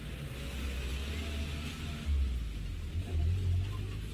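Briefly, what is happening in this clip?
Street traffic background: a steady low rumble of passing vehicles, broken about half a dozen times by brief, high-pitched horn toots, with people talking.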